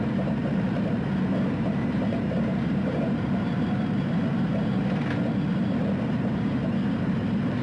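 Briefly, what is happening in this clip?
FrontRunner commuter train heard from its cab: a low running rumble on the rails.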